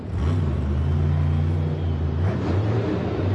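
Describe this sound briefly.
Monster truck engines revving loudly, the pitch rising and falling as the truck accelerates and slows on the dirt course.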